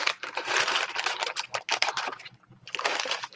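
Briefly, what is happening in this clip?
A small bag of fried cheese curds crinkling and rustling in bursts as a hand rummages in it for a curd.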